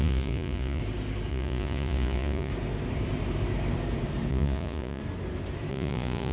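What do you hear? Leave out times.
Inside a Scania N310UA articulated bus under way: the diesel engine and drivetrain running.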